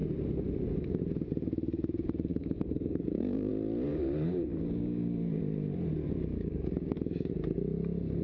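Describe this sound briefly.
250 cc motocross bike engine heard from on board, revving up and down through the gears while riding a rough dirt track, with short rattles and knocks from the bike over the bumps.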